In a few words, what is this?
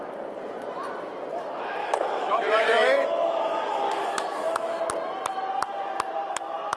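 crowd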